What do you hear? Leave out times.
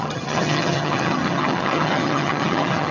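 Steam traction engine running.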